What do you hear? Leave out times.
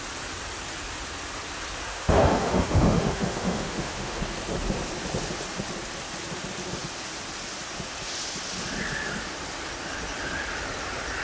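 Thunderstorm: steady rain.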